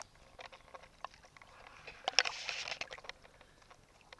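Dog digging with a front paw in wet sand and shallow water: scattered scrapes and small splashes, with a louder flurry of scraping and splashing about halfway through.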